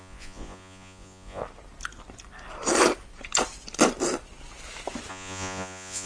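Close-miked mouth sounds of a person eating luosifen rice noodles: wet chewing with small clicks, broken by loud slurps about two and a half seconds in and again about a second later.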